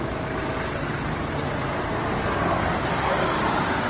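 Road traffic going by, a steady noise that swells a little after the halfway point.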